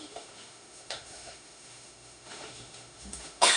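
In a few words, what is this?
cough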